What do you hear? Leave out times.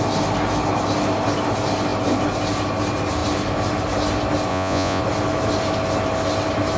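Electric potter's wheel running steadily, its motor giving a constant hum with a faint whine while the wheel head spins.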